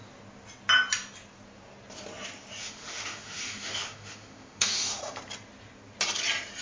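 Metal spatula clinking and scraping against a metal kadai while stirring watery egg curry: a sharp clink about a second in, soft scraping after it, and louder scraping clatters near the end.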